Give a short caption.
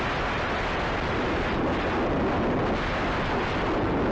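Go-kart engine running at speed through the corners, mostly buried under heavy wind buffeting on the onboard camera's microphone. The sound is very loud and near full scale.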